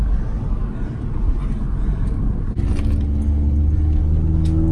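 Car engine running with road rumble, heard from inside the cabin while driving, with a few light clicks and rattles.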